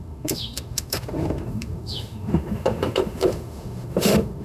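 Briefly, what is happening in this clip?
Hand tools and parts being handled in a car's engine bay: scattered clicks, knocks and rubbing.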